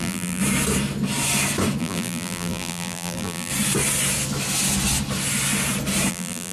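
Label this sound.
breathing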